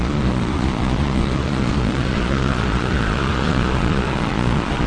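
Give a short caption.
Motor vehicle on the road: a steady engine and road-noise rumble in street traffic.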